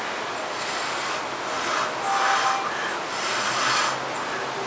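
Breath blown through a straw in about three long, hissing puffs, pushing wet acrylic paint across a canvas.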